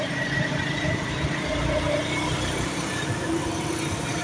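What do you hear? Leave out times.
Motorcycle engine running steadily on the move.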